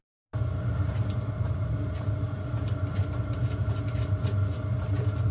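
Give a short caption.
Light metallic clicks and ticks of a brass dial, nut and handle being fitted and turned on a miniature lathe's cross-slide feed screw, over a steady hum.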